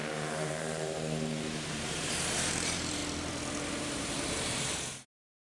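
Engine of a vintage car passing close by, its note falling slightly as it goes past, over the noise of street traffic. The sound cuts off suddenly about five seconds in.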